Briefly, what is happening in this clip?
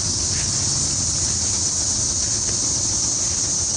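Steady high-pitched chorus of insects over a low, steady rumble of road traffic.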